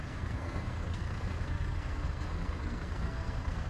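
Steady low rumble of a car's engine and road noise, crawling in slow traffic, with a few faint scattered ticks.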